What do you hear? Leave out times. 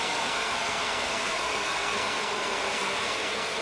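Cordless drill driving a 4-inch hole saw through thin perforated metal soffit.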